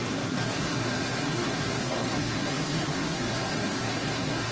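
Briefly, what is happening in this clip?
Toshiba BTD-200QF CNC horizontal boring mill running, a steady machine hum with several faint high whines, as its rotary table slowly turns.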